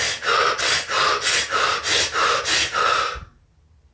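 A man breathing in quick, rhythmic gasps, about three breaths a second: the fast, involuntary breathing a cold shower sets off. The breathing stops abruptly about three and a half seconds in.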